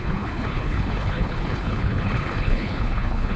Walking in the small streets, Traffic Sound, Binaural recordings, Zoom H4n+ Soundman OKM II
Taipei City, Taiwan, 21 January